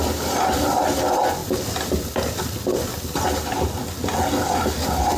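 Wheat flour roasting in bubbling ghee and oil in a nonstick pan, sizzling steadily, while a wooden spatula stirs it with irregular scrapes and taps against the pan. The flour is being fried until it turns light brown.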